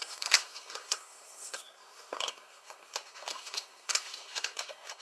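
Instruction leaflet and packaging handled by hand: irregular paper rustles and small sharp clicks.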